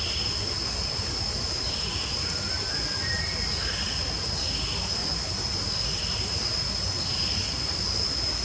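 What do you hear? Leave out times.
Forest insect chorus: a steady high-pitched drone throughout.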